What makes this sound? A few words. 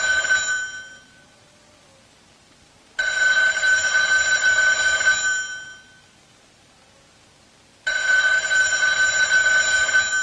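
bell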